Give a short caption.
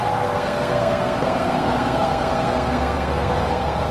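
Steady hum of a running motor, even throughout.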